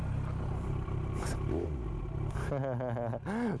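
Yamaha R1 inline-four motorcycle engine idling steadily, with a person's voice and laughter over it in the last second or so.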